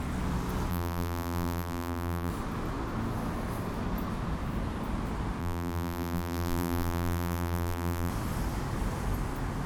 Soundscapes > Urban
Heavy city traffic during rush hour. This is not recorded from a steady spot. It is recorded while I am walking through the traffic for about 2 kilometers. At first on a big avenue and then on a kind of a smaller street that leads to the metro station. My footsteps are NOT heard. What is hears is just the traffic with occasional cars, trucks, motorcycles passing by. Also, while walking I am passing through points that a sound is coming out from a radio, or a bit of small talk is heard.